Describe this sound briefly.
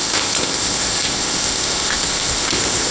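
Machined steel swivel vise jaw parts and their pivot pin clicking lightly against each other as they are handled: a few short, sharp metallic clicks at uneven intervals.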